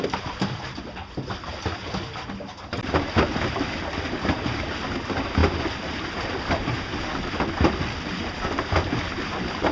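Water rushing and splashing along a moving boat's hull and the wooden boards towed beside it, a steady wash with many small splashes that gets louder about two and a half seconds in.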